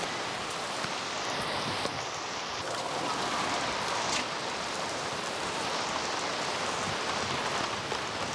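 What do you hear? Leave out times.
Steady rain falling, an even hiss with a few sharp drip ticks.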